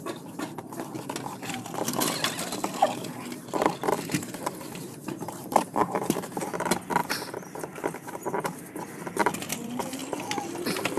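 A hand pressing and rubbing over an adhesive-backed faux-leather kick guard on a car's plastic door panel, making an irregular run of small scratches, taps and rustles.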